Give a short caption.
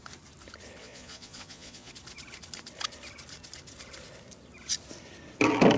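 Light clicks and taps of small metal carburetor parts being handled and fitted into the carburetor body by hand.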